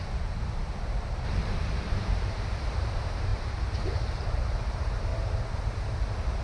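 Wind buffeting the microphone: a steady, rumbling noise with no separate events.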